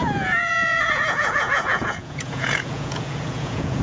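A horse whinnying once: a call of about two seconds that starts high, slides down in pitch, then ends in a shaky quaver.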